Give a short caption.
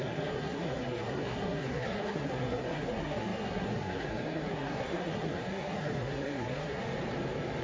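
Steady cockpit noise of a Blue Angels F/A-18 jet in flight: a dense, even rush of engine and airflow with a thin steady whine above it.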